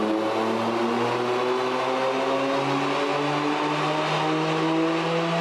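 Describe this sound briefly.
Toyota GR Yaris's turbocharged 1.6-litre three-cylinder engine doing a power run on a chassis dyno.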